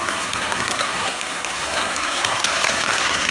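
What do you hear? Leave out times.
H0 scale model train, a ЧМЭ3 diesel shunter with wagons, running on metal track: a steady electric motor whir with fast, fine clicking of wheels over rail joints and points.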